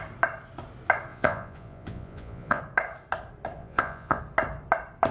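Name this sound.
mortar and pestle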